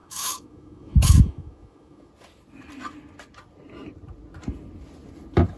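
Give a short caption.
Electric motor and gears of an RC4WD 1/24 Trail Finder 2 mini crawler whining with its wheels spinning free in the air.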